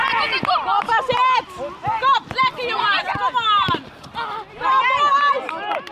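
Shouted calls from football players and coaches during open play, short overlapping voices. A few sharp knocks cut in among them, the strongest about three and a half seconds in.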